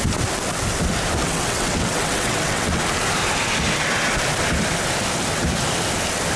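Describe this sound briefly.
Heavy downpour driven by strong wind, with the wind buffeting the microphone. A steady, loud wash of rain and wind noise.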